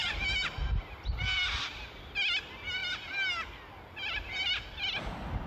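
Birds calling: clusters of short, wavering high chirps repeating every half second or so. A couple of low thumps come about half a second in.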